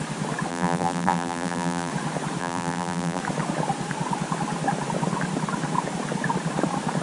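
Underwater sound picked up by a submerged camera: a steady muffled hiss with many small irregular clicks and crackles, and one louder click about a second in.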